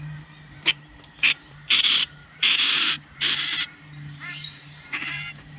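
Harsh bird calls: a sharp click, then three raspy hissing bursts in quick succession, followed by a short, quieter buzzy rattle.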